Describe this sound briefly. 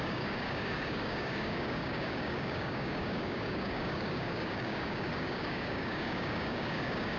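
Radio-controlled DC-6B scale model in flight, heard from a camera on its airframe: loud, steady motor and propeller noise mixed with rushing air, with a thin high whine held throughout.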